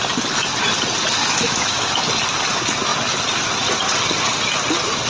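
Running water trickling steadily, with a few faint ticks over it.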